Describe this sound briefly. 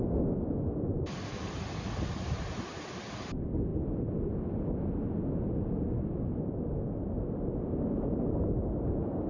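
Rushing whitewater of a flooded river rapid and waterfall, a loud, steady, muffled rush of water.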